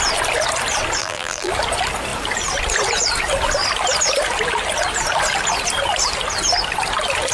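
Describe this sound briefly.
A colony of white-eyes (pleci) chattering together, a dense, unbroken stream of overlapping short chirps mixed with harsh 'ngrik' calls.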